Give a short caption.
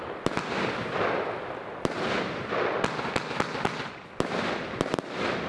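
Midgaard firework battery (cake) firing, with shot after shot of sharp bangs over a continuous crackling hiss.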